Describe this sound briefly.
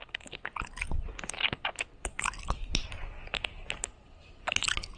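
Wet mouth sounds right at a binaural microphone's silicone ear: licking, sucking and mouthing on the ear, heard as irregular sharp wet clicks and smacks.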